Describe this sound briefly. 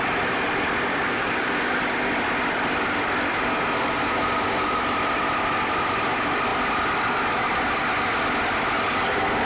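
Two Makita cordless reciprocating saws running together and sawing through 304 stainless steel strut channel, giving a loud, steady metal-cutting buzz. One cuts with a Diablo 10 TPI carbide-tipped medium metal blade, the other with a Milwaukee Torch bimetal blade.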